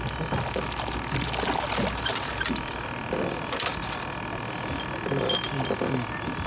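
Light water splashing beside a small boat, with scattered clicks and knocks of fishing gear, as a hooked fish is brought alongside and netted.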